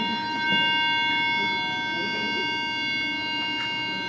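A pitch pipe sounding one steady, sustained note to give an a cappella chorus its starting pitch, over a low murmur from the stage.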